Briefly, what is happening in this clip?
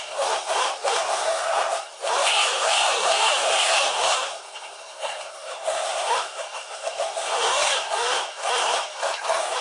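An off-road 4x4's engine revving up and down over and over as it is driven hard, with scattered knocks and clatter.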